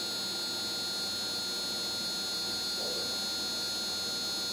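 Room tone: a steady hiss with a faint electrical hum and a few thin, constant high-pitched tones.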